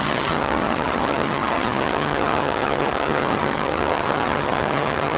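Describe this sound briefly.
Steady rushing of running creek water, with irregular low rumbles of wind on the microphone.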